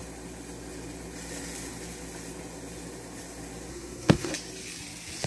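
A pot of potatoes boiling on the stove, a steady low bubbling hum. A sharp knock comes about four seconds in, likely something set down or the pan handled, and a softer knock follows about a second later.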